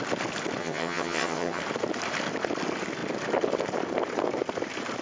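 Boat under way on open sea: a steady rush of water along the hull mixed with wind on the microphone.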